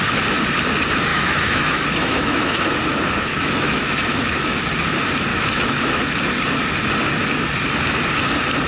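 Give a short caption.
Motorcycle riding at a steady speed: the engine running under loud, even road and wind noise, with no change in pace.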